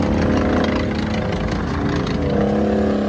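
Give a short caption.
Heavy military vehicle engines running and revving as vintage army vehicles drive past on a dirt arena, the engine pitch rising and falling with the throttle.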